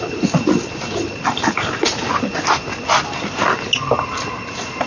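Scattered soft clicks, taps and rustles from young macaques grooming and tussling on a rock, with a brief high squeak about four seconds in over a steady high-pitched drone.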